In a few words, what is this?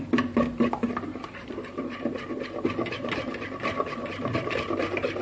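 whisk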